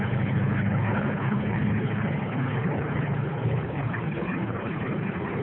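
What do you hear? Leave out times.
Road traffic in the streets below.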